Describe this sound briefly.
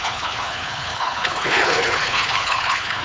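Battery-powered Plarail toy trains running on plastic track: a steady whirring, rattling noise of small motors and wheels.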